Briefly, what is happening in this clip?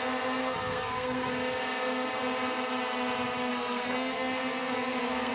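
DJI Phantom 4 Pro quadcopter, carrying a sprayer payload, hovering: the steady buzz of its four propellers, a strong hum with many overtones whose pitch wavers slightly as the motors hold the drone in place.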